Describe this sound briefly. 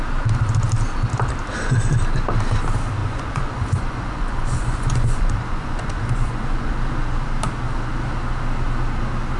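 Scattered clicks and taps of a computer keyboard and mouse.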